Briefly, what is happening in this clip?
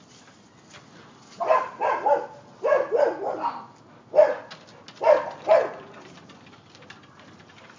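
Dogs left outside barking.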